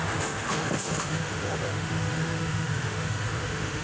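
Steady drone of running machinery with a low, even hum, and voices talking in the background.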